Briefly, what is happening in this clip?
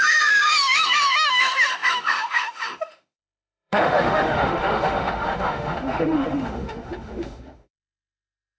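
A person laughing: snickering, giggling laughter in three stretches broken by short silences, the last one the longest.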